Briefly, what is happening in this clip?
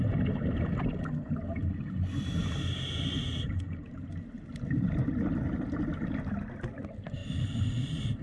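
Scuba regulator breathing heard underwater.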